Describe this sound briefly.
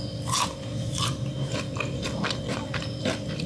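Crunching and chewing of crispy fried food: a few sharp crunches.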